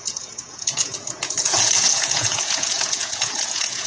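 Hot oil deep-frying a breadcrumb-coated bread-and-egg roll. It sizzles and crackles from about a second in, loudest soon after, then settles to a steadier frying sizzle.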